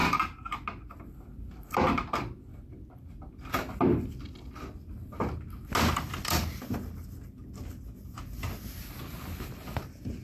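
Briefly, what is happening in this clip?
Plastic covers and body of an HP 4001 laser printer being handled and unclipped.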